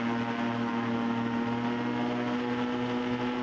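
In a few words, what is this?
engine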